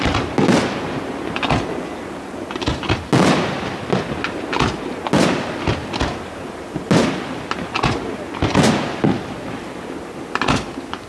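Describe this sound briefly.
Aerial firework shells bursting.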